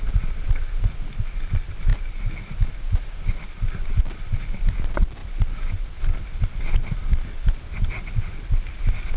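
Mountain bike rolling over rocky dirt singletrack, heard through a handlebar-mounted camera: a dense, irregular low rumble and thumping as bumps in the trail jolt the bars and the mount.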